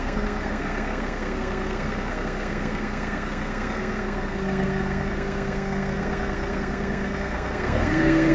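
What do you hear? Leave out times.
Komatsu WA40 mini wheel loader's diesel engine running steadily.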